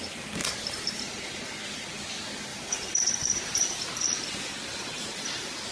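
Small sounds of a cat at play with a rubber band: one sharp snap about half a second in, then a brief flurry of faint, high scratching about three seconds in.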